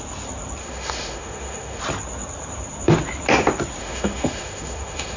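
Light clicks and taps of small plastic and cardboard toy pieces being handled and set down, with two sharper knocks a little past halfway followed by a few softer taps.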